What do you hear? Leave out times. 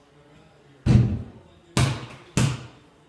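Basketball bouncing on a hard indoor floor: five separate thuds, each with a short echoing tail.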